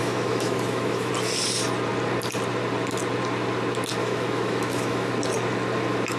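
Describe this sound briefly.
Close-up chewing of a deep-fried Hostess cupcake with a crispy crust.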